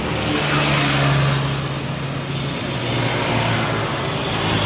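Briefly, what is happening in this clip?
Arc welding on a leaking motorcycle muffler with a small inverter stick welder.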